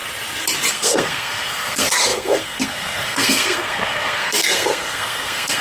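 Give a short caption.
Sliced mushrooms sizzling steadily as they fry in a metal kadai.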